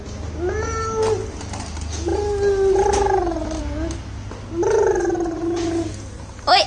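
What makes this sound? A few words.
baby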